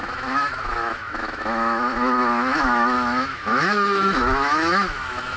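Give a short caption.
Motocross bike engine revving hard.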